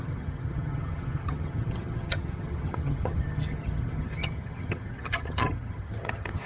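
Scattered sharp plastic clicks and knocks as the oil filler neck of a Ford 2.0 TDCi Duratorq diesel is twisted and pulled up out of its seat, the loudest pair near the end. A steady low hum runs underneath.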